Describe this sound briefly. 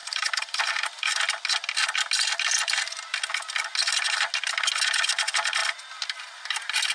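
Woodworking on a plywood desk.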